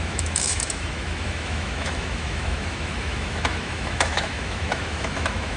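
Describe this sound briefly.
A handful of isolated sharp clicks and ticks from hand tools working loose bolts, over a low steady hum.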